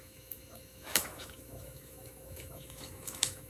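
Slime being stretched and squished between the hands: a faint wet squishing with a few sharp sticky pops and clicks, the loudest about a second in and another near the end.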